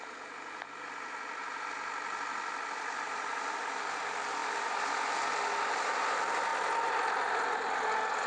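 Farm tractor engine running steadily while mowing grass with a side-mounted mower, growing gradually louder as it comes close and passes by.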